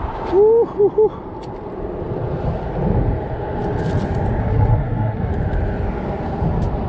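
Steady rumble of road traffic crossing a highway bridge. A short three-part pitched call rises and falls about half a second in.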